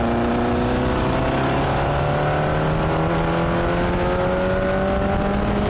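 Onboard sound of a Formula Easter (B8) single-seater race car's engine under full acceleration, its note climbing slowly and steadily through the revs in one gear.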